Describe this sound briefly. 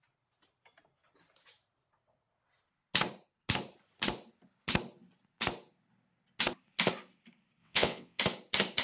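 Nail gun firing nails into the wooden frame of a jig.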